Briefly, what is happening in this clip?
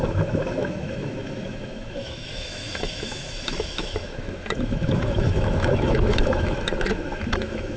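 Scuba diver breathing underwater through a regulator: a short hiss alternates with a longer bubbling rumble.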